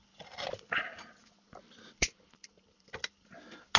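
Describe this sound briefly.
Irregular clicks, light knocks and rattling scrapes of a lamp and its cable being handled as the new cable is pulled back through the lamp, with a couple of sharp clicks later on.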